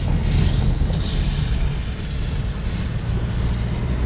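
A car driving slowly on a snowy road, heard through an open door or window: steady engine rumble with wind on the microphone and road hiss. The engine note grows a little louder near the end.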